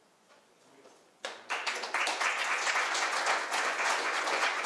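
Audience applauding, breaking out suddenly about one and a half seconds in and holding as a full, steady round of clapping.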